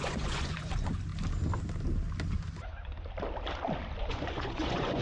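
Water lapping against a fishing kayak's hull in many small, irregular slaps and splashes, over a steady low hum.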